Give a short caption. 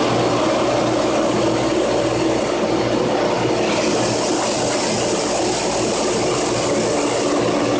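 Homemade 6x48 belt sander running steadily under its electric motor, with the hiss of wood being sanded on the moving belt coming and going.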